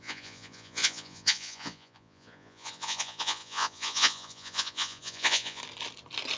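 Small candy pouch crinkling as it is shaken out over a glass dish, with damp, clumped popping candy tipping into the dish. A few separate sharp ticks come first, then a pause, then a rapid run of crinkles and crackles for the rest of the time.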